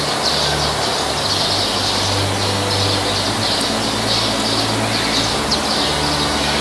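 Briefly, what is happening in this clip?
Outdoor forest ambience.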